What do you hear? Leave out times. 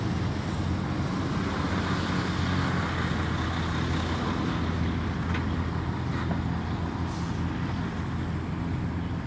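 Steady highway traffic: a constant roar of tyres and engines from passing cars and trucks.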